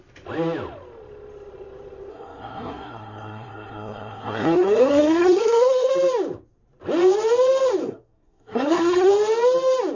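Rocket 2868 4000kV brushless motor in a Pro Boat Blackjack 24 being throttled on the bench, out of the water. It gives a short rise and fall and a steady hum, then three long blips that each climb in pitch and fall away, with brief pauses between the last three.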